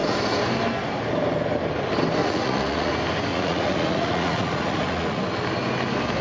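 NABI 416.15 transit bus's Caterpillar C13 ACERT diesel engine idling steadily.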